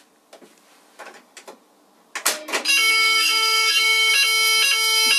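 A sharp clack as a Notifier NBG-10 fire alarm pull station is pulled, and about half a second later a Banshee fire alarm sounder starts up with the French fire alarm tone: a loud, repeating pulsed tone with short regular breaks.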